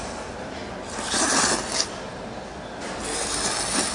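A man slurping jjamppong noodles off chopsticks: two long, noisy slurps, the first about a second in and the second from about three seconds in to near the end.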